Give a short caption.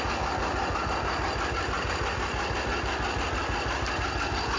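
John Deere two-cylinder tractor engine running steadily with a rapid, even beat, as a Model A belt-drives a 1936 John Deere D to crank it over.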